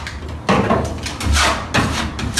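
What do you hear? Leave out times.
Steel plastering knife scraping across a plaster ceiling patch and being wiped clean on a hawk.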